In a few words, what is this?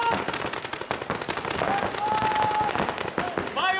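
paintball marker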